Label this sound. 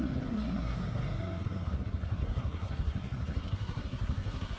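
motorcycle engine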